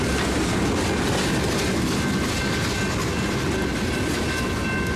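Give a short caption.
Freight cars of a BNSF train (covered hoppers and tank cars) rolling steadily past close by, their wheels making a continuous low rumble on the rails.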